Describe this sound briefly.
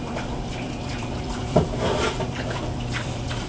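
A pig eating wet food from a bowl: scattered wet smacking and clicking of chewing.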